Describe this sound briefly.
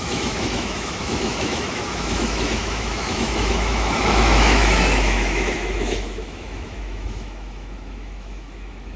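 A Midland Pullman HST set, powered by class 43 power cars 43046 and 43055, passes at speed.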